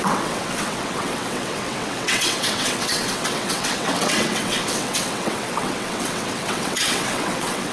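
A few light clicks and taps, scattered a second or more apart and loudest a little past the middle, over a faint steady hiss.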